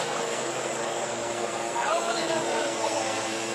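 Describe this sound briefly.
Lawn mower engine running steadily, its hum drifting slightly in pitch.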